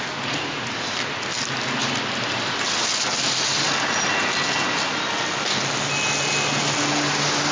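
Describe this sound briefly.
Street traffic noise: cars and engines running by in a steady hum, with a few short sharp knocks.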